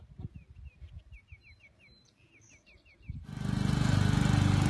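A riding lawn mower's engine runs loud and steady. It cuts in suddenly about three and a half seconds in, after a quieter stretch of low thumps and a quick run of short, high chirps.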